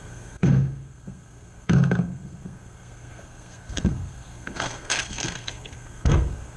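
An object set down several times on a Wilderness Tarpon 120 kayak's freshly installed foam deck pad: about five dull thunks a second or two apart, with a few lighter knocks between. The pad deadens the impact that used to bang on the bare plastic deck.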